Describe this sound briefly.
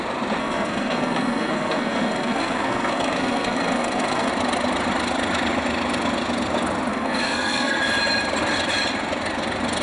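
NMBS series 71 diesel shunting locomotive.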